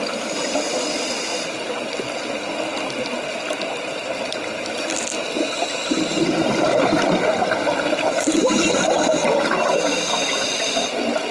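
Scuba breathing through a regulator underwater: a thin high hiss on each inhalation and bursts of exhaled bubbles gurgling, the heaviest bubbling in the second half.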